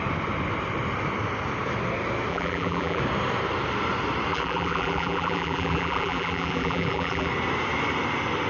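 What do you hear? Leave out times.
XCMG LW500KN wheel loader's diesel engine running under load as it pushes and scoops soil.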